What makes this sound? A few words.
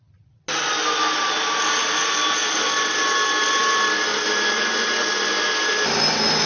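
electric drill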